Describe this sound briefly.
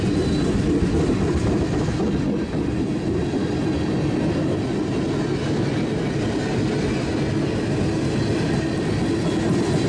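Freight train of steel tank cars rolling past close by: wheels rumbling and clacking steadily over the rails.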